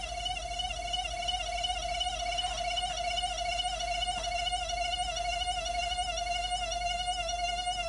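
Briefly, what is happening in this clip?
Pulse motor's trigger and power coils singing in resonance: a steady, high-pitched whine with a slight waver in pitch.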